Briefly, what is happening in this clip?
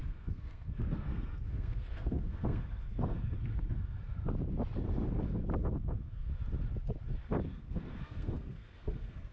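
Wind buffeting the microphone of a camera on a moving mountain bike, with frequent sharp knocks and rattles as the bike rolls over a rough dirt track.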